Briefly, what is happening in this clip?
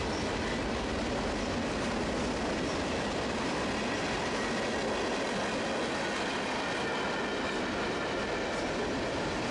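Freight cars of a mixed freight train (boxcars, covered hoppers and tank cars) rolling past close by. A steady, loud noise of steel wheels on rail, with faint high squeals now and then.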